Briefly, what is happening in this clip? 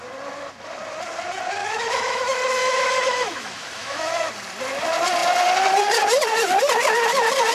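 Battery-electric RC speedboat at full speed on a 6S lipo setup: the motor and surface-running prop give a high whine that rises and falls in pitch with each pass and throttle change, over the hiss of the spray. There are several loud surges.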